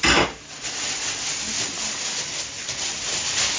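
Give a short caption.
A spatula stirring potato and shredded chicken filling in a wok.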